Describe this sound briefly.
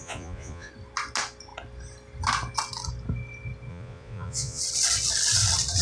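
Water-filled plastic fish bags being handled over an aquarium, crinkling with scattered light clicks and taps.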